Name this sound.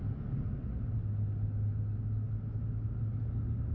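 bus engine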